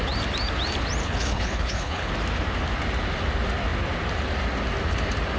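A small bird gives a quick run of about ten short, high chirps, about four a second, the last few higher, ending about two seconds in, over a steady low rumble.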